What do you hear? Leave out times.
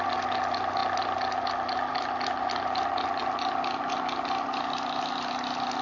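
Electric motor of a Vialle LPi fuel pump running steadily while submerged in a bucket of liquid, a constant hum and whine, its bearings and shaft freshly replaced.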